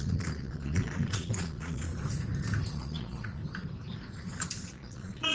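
Low rumble of a car inside its cabin as it rolls slowly through a waterlogged, rubble-strewn road, with scattered irregular crackles and splashes from the tyres in water and debris. A brief pitched tone sounds near the end.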